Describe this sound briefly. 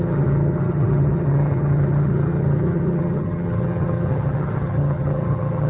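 Bobcat 843 skid steer's four-cylinder diesel engine running steadily at an even speed.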